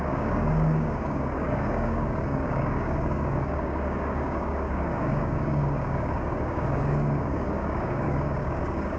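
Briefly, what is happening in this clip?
Diesel engine of a Komatsu D31P crawler bulldozer working under changing load.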